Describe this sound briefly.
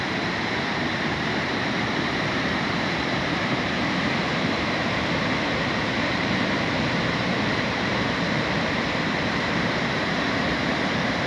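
Swollen mountain stream in flood after rain: muddy water rushing over boulders in a loud, steady rush.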